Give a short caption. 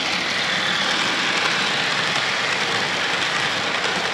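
Model locomotive sound decoder for a Fell diesel, played through the model's small speaker.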